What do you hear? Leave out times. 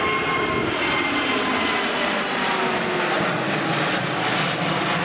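Boeing 787 Dreamliner's twin turbofan engines at climb thrust just after takeoff, passing close overhead: a loud jet roar with whining tones that slowly fall in pitch.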